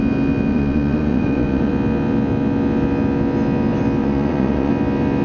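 Airbus A320 cabin noise in climb after take-off: a steady engine drone and rush of air, with a constant low hum and a thin high whine running through it.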